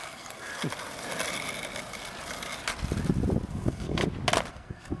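Skateboard wheels rolling on asphalt, growing into a louder rumble about three seconds in, then two sharp clacks of the board hitting the street about four seconds in: a trick landed with the back foot off the board.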